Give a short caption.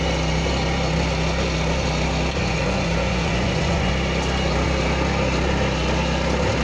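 7 HP power tiller engine running steadily under load while the standard rotary blades churn through grassy soil.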